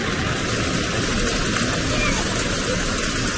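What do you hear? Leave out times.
Steady rush of a stream's running water, even throughout with no distinct events.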